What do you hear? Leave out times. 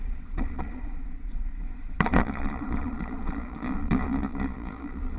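Wind rumble and running noise on a camera on the roof of a moving trolleybus, next to the trolley poles on the overhead wires, with scattered sharp clicks and knocks.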